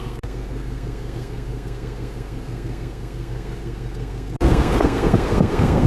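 Vehicle engine idling with a steady low hum. About four and a half seconds in it cuts suddenly to loud, gusty wind buffeting the microphone as the vehicle moves.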